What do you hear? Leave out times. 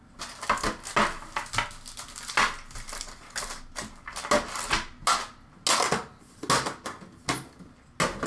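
Trading card pack wrappers crinkling and tearing as packs are opened, with sharp clicks and taps from a metal card tin and cards being handled.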